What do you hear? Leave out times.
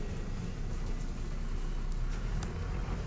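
Inside a moving MAZ-105 articulated city bus: the steady rumble of its diesel engine and tyres on the road, with a few light rattles.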